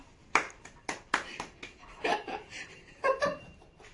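Drinking glasses knocked and set down on a cloth-covered table several times as they are flipped over, with short bursts of laughter.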